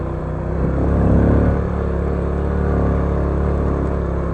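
Honda XRM 125 Fi's single-cylinder four-stroke engine running under load as the motorcycle climbs a dirt trail. The revs rise about a second in, then settle to a steady pull.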